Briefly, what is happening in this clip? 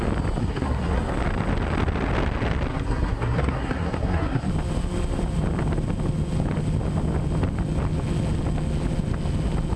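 DJI Phantom 1 quadcopter's motors and propellers running in flight, heard from the camera on the drone itself: a steady loud drone mixed with wind rushing over the microphone. The low hum shifts in pitch now and then as the motors change speed.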